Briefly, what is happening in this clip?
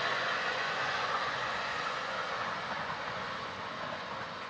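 Passenger train of double-deck coaches behind an electric locomotive running past.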